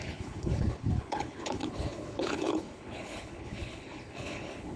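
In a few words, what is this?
handling noise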